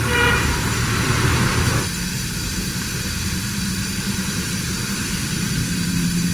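Steady low rumble of a lit gas stove burner under a pot of simmering curry.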